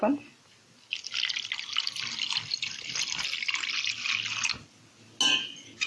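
Water poured in a steady stream from a steel pot onto a bowl of mixed flour, running for about three and a half seconds. Near the end comes a single sharp metallic clink.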